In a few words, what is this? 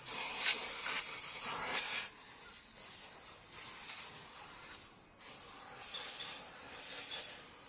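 air blow gun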